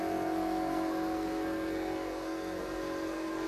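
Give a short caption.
A large engine running steadily with a strong, even hum.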